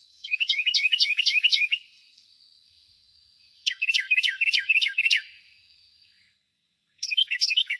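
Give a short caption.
Recorded Carolina wren.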